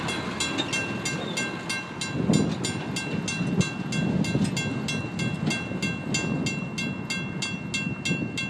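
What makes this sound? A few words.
crossing bell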